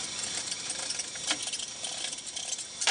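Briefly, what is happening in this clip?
A hand scraper spreading and scraping a wet, grey cement-like filler paste across a plywood board, in repeated irregular strokes with scattered clicks and taps.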